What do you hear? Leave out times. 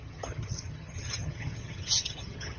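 Low rumble with a few light scuffs and taps on a concrete surface.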